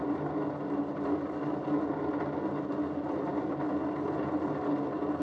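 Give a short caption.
Gem faceting machine running with a steady motor hum, its water-fed spinning lap grinding a piece of glass held against it.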